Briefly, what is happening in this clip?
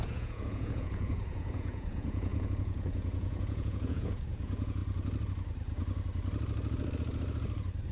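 Honda Africa Twin's parallel-twin engine running at a low, steady pace while riding a loose gravel track, with stones clattering under the tyres and against the bike.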